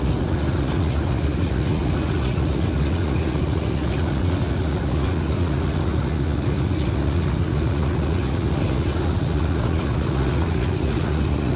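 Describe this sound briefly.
Boeing B-17G Flying Fortress's Wright R-1820 Cyclone radial engines idling with a steady, deep rumble.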